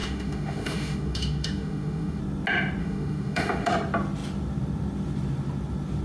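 Sharp clicks and knocks of a kitchen knife against a wooden cutting board and a mixing bowl while hard-boiled eggs are halved and the yolks scooped out. The two loudest knocks come a little before three seconds in and about four seconds in, over a low steady hum.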